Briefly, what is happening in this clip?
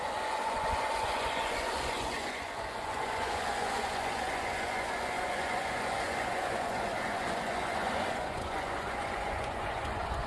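Electric motor and gear drive of an HB-R1002 Bronco 1/10-scale RC crawler whining steadily as it drives, the pitch wavering slightly with the throttle, over a steady hiss.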